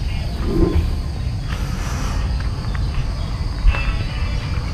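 Insects chirring steadily in one high, even tone, over a low rumble.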